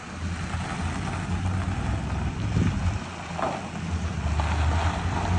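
Box ambulance's engine running at low speed as the vehicle manoeuvres slowly, with wind rushing over the microphone.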